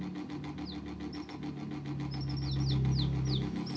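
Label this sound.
chick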